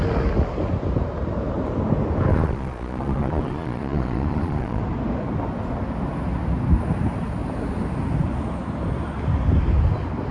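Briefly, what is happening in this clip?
Road traffic on a multi-lane city street: a steady wash of car tyre and engine noise with vehicles passing close by, and wind buffeting the microphone.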